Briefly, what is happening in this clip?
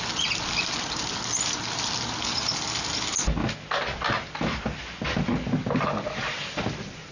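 Water from a garden hose spattering on potted shrubs, paving and grass, heard as a steady haze.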